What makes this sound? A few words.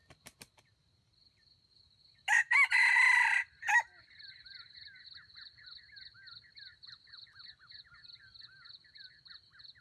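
rooster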